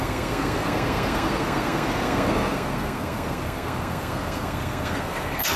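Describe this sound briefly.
Steady low rumble and hiss of background noise.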